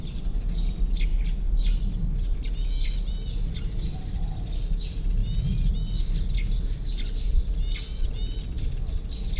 Beside the woods, traffic Sound, Bird sound, Various bird tweets
Yunlin County, Sihu Township, 雲129-1鄉道, 8 May